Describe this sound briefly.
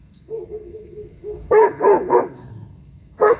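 Husky puppy vocalising in bursts.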